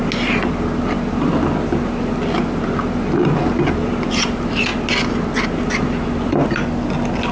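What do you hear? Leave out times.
Two metal spoons stirring a soy-sauce seasoning in a small glass bowl, ticking and clinking irregularly against the glass, with a few louder clinks.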